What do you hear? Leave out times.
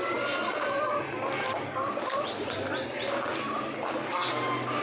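Caged chickens clucking.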